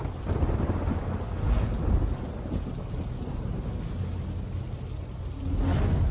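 Rain falling with low rumbling thunder, and a sharp crack of thunder about six seconds in.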